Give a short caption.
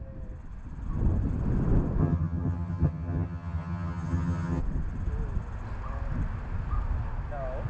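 Outdoor ambience dominated by a fluctuating low rumble of wind on the microphone, with indistinct distant voices.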